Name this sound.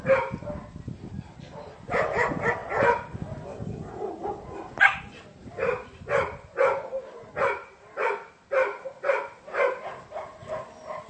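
dog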